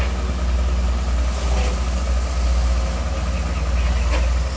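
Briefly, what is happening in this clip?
Long-reach excavator's diesel engine running steadily, with a few sharp knocks from the working machine scattered through.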